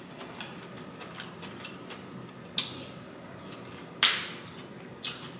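Light clicks and taps of mussel shells and plastic seasoning containers being handled while eating, a few small ticks and then four sharper clicks about a second apart.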